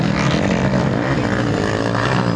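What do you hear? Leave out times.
Small dirt bike's engine running and being revved up and down repeatedly while the bike stands still.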